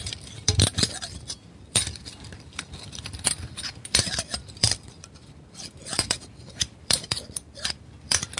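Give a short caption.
Iron pieces being moved about: irregular sharp metallic clinks and scrapes.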